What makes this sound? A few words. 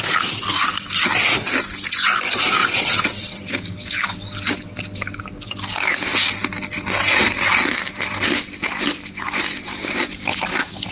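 freezer frost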